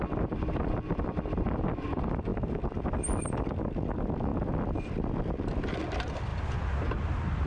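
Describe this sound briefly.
Engine of a vehicle driving off-road over a heavy, constant low rumble.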